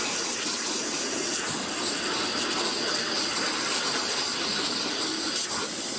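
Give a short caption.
Water jet cutter's high-pressure jet hissing steadily as it cuts through a brass padlock.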